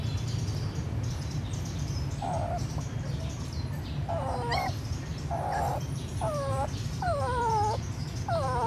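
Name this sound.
puppy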